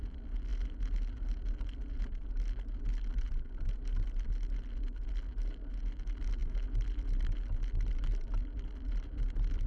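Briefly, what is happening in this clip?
Loud, continuous wind rumble on the microphone of a moving camera, with steady road and vehicle noise underneath.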